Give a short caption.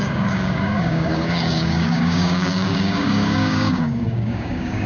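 Drift cars' engines revving hard, their pitch rising and falling again and again as the cars slide, with tyre squeal.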